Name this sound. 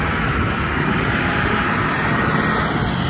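engine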